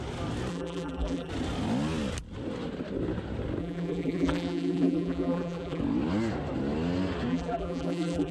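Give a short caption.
Two-stroke enduro motorcycle engine, heard from onboard, revving hard with the throttle constantly opening and closing as the bike is ridden over rough ground.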